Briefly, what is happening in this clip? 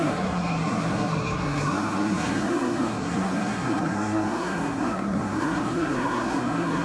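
Ultra4 off-road race car's engine heard onboard, revving up and falling back over and over as the car is driven hard over rocks and desert trail.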